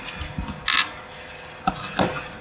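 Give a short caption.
Lego bricks being handled and snapped together: irregular sharp plastic clicks and clacks, some single and some in quick clusters, over a faint steady hum.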